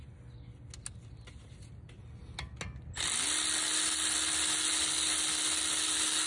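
Cordless electric wrench spinning a caliper bolt out on a front brake caliper. A few light clicks come first as the socket is fitted. Then, about three seconds in, the motor runs at a steady whine for roughly three and a half seconds and stops suddenly.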